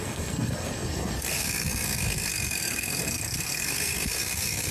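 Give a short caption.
Trek Super Marlin 5 mountain bike rolling down a dirt trail, its rear freewheel hub ratcheting as the rider coasts, with tyre noise and scattered clicks and rattles from the rough ground.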